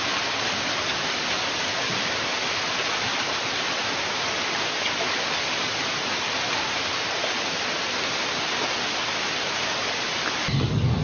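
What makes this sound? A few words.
hiss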